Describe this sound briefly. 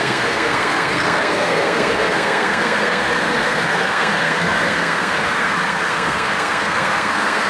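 Several Lionel O-gauge electric toy trains running laps at once: a steady rattle and rumble of wheels and motors on plastic-roadbed track laid on a wooden floor.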